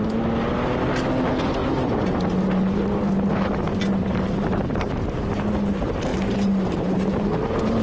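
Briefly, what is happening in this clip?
Ford Bronco Raptor's twin-turbo V6 engine accelerating on a dirt course.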